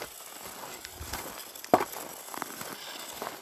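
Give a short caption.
Footsteps crunching on packed snow in an irregular crackling patter.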